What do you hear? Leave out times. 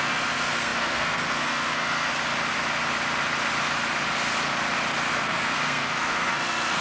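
Heavy vehicle engine idling steadily with a constant low hum and hiss.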